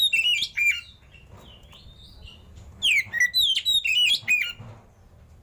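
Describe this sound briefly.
Oriental magpie-robin (kacer) singing.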